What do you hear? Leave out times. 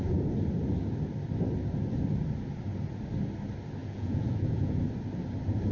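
Thunder rumbling.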